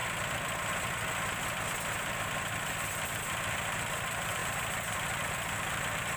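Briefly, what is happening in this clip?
Twelve-blade organic-waste chopper running steadily under its small stationary engine, shredding organic waste into fine compost material.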